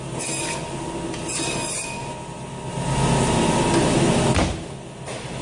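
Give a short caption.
Meat band saw cutting pork loins into chops.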